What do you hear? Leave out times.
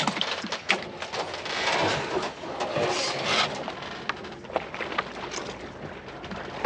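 A bucket of yellow perch and water being emptied into a cooler.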